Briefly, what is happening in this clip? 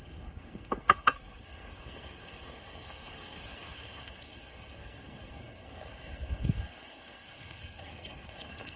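Pot of pomegranate stew simmering over a wood fire while a wooden spoon stirs and ladles it, with a few sharp clinks against the pot.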